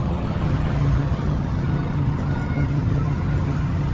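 Heavy truck hauling a shipping container passing on the road, its diesel engine running with a low, steady rumble that grows louder in the second half.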